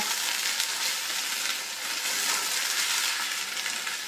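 Chicken pieces with yogurt and green chillies sizzling in hot oil in a pot while being fried and stirred, the yogurt's water cooking off. A steady crackling sizzle.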